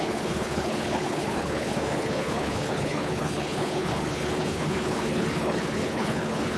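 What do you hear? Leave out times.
Cessna 172's piston engine and propeller droning steadily in cruise flight, with the rush of air over the airframe, heard from inside the cabin.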